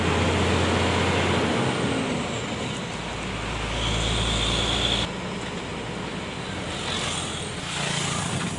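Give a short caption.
Truck engine running and tyre/road noise, heard from inside the cab while driving. The engine note shifts a few times.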